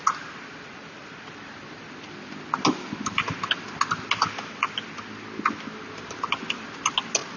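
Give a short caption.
Typing on a computer keyboard.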